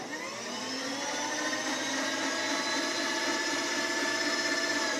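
Electric motor on a milling machine switching on, its whine rising over about the first second and then running steadily at speed.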